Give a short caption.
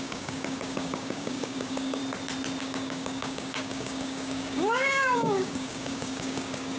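A cat meowing.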